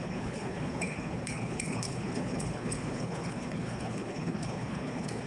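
A few light clicks and taps from a small screwdriver working a wire into the screw terminal of a plastic roller-shutter switch, over a steady low hiss.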